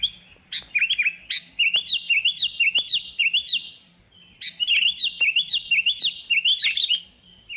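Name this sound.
bulbul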